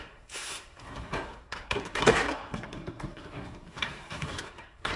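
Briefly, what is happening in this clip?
Thunks, clatter and scraping of a plastic storage tote and old car parts being moved and rummaged through, in an irregular string with several sharper knocks.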